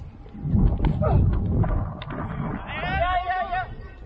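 Wind rumbling on the microphone, then near the end one long, wavering, high-pitched shout that lasts about a second.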